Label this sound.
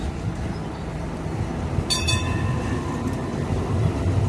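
light rail train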